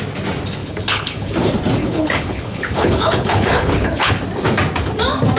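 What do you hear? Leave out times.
Wooden knocks and thumps from a slatted-floor wooden pen as a man climbs in and grabs a sheep, scattered sharp impacts throughout.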